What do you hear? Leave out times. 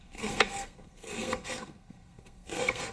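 Kitchen knife slicing a spring onion bulb on a wooden cutting board: a handful of slow, crunchy cuts, each ending in a knock of the blade on the wood.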